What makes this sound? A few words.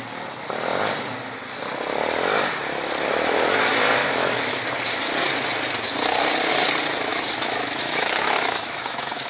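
off-road vehicle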